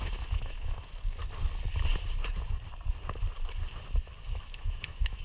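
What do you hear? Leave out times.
Mountain bike ridden along a dirt singletrack trail: a continuous low rumble of tyres and wind with frequent rattles and clicks from the bike over bumps.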